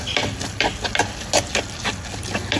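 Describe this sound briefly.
Metal spoon stirring and scraping thick onion-tomato masala in a frying pan.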